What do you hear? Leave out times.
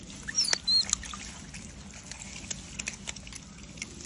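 Smooth-coated otter eating fish, with many sharp crunching and clicking chewing sounds, over water sloshing in a metal basin of small fish.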